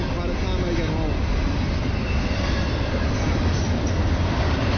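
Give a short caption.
CSX intermodal freight train passing.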